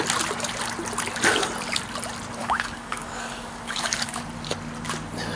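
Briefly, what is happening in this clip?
Pool water sloshing and lapping as a swimmer swims breaststroke, with many short, sharp splashes from the strokes scattered throughout, over a faint steady low hum.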